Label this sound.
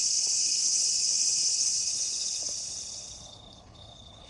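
insects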